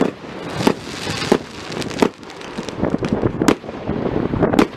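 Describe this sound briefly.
Fireworks display.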